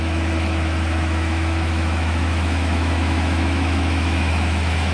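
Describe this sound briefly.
Heavy diesel trucks' engines running as they climb a steep grade, led by a Hino Ranger dump truck passing close by: a steady low engine drone.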